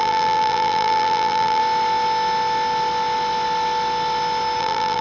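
A steady, high-pitched machine whine, one unchanging tone with overtones, from the equipment on a bomber's rotary missile launcher stand in a weapons maintenance shop.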